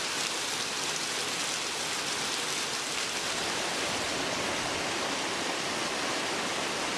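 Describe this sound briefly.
Heavy rain pouring steadily, an even dense hiss on the ground and foliage.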